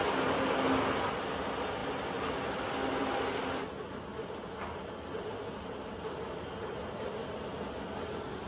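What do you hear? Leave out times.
STYLECNC STM1000-S4 CNC wood sanding machine running, its sanding rollers spinning with a steady mechanical hum.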